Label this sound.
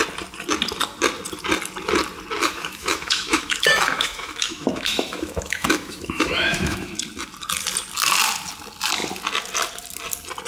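chewing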